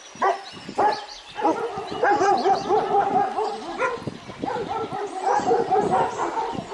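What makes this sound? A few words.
dog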